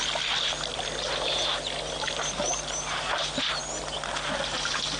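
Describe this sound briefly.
Small birds chirping and twittering, with a faint steady electrical hum underneath.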